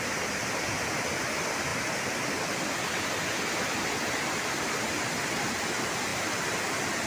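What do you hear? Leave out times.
Water spilling over a low dam weir and running through a rocky river channel: a steady, unbroken rush of falling water.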